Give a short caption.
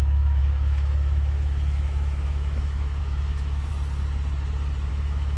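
Toyota FJ Cruiser's 4.0-litre V6 idling with a steady low drone.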